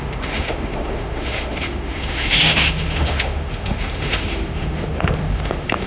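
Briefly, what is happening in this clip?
Rustling and handling noise from fabric suits being shown.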